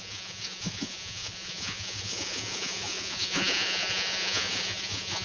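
Steady hiss with a low mains hum, typical of an old tape recording of a TV broadcast, with a few faint knocks; the hiss grows brighter about three seconds in.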